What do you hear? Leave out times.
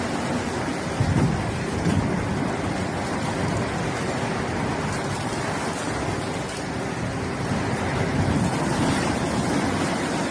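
Industrial shredder's rotating cutter shafts tearing and crunching white plastic panels and a foam box: a dense, steady crackling rush.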